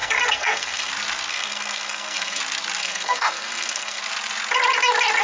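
Shaker cup of energy-drink powder and water being shaken steadily to mix it: a continuous, unbroken sloshing noise.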